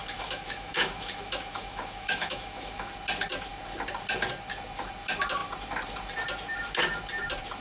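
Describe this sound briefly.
Master clock 36 and GMT34 relay sets clicking away.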